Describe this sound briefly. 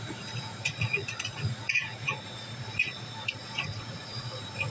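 Aluminium Mountain Dew Kickstart cans clinking and knocking against each other and the wire shelves of a refrigerated display cooler as they are moved and set in place by hand.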